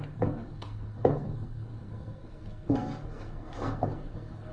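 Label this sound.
spatula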